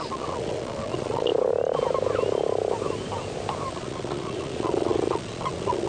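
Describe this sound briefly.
A chorus of frogs croaking.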